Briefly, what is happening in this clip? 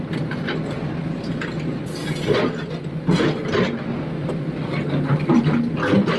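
Heavy diesel machinery running steadily under repeated irregular clanks and knocks of stone and steel, as an excavator loads rock into a dump truck.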